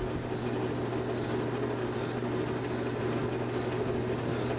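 Small metal lathe running steadily while 320-grit abrasive paper is held against the spinning brake master cylinder piston to polish out its scratches. It is a constant motor hum under an even rubbing hiss.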